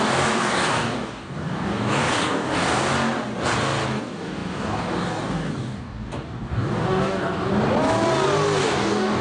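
Dodge Challenger doing a burnout: the engine revs up and down over and over while the rear tyres spin and hiss in a cloud of tyre smoke, with one sharp crack about six seconds in.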